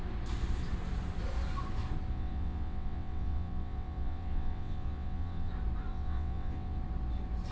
Zhudong Township, Hsinchu County - Regional rail
from Liujia Station to Zhuzhong Station, Train message broadcast